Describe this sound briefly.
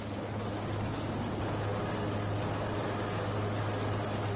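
Military transport helicopter running on the ground with its rotors turning: a loud, steady drone.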